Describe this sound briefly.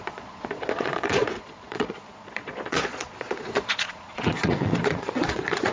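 A small cardboard processor box being cut open and its flaps pulled back: irregular clicks, scrapes and crinkling of card and paper, with a few sharper clicks.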